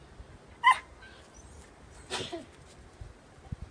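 A dog gives one short, sharp bark about a second in, followed by a fainter, rougher sound about a second and a half later.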